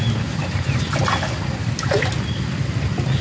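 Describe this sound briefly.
A hooked fish splashing at the water's surface as it is reeled in toward the raft: a few short, separate splashes over a steady low hum.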